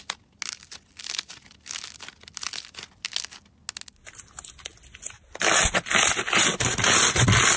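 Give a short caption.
Slime being squeezed and pressed by hand, crackling and crunching.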